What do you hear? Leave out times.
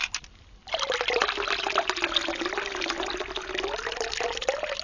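Water poured out of a small metal pot of dandelion greens, splashing onto wet leaf litter as the greens are drained. It starts as a patter of splashes.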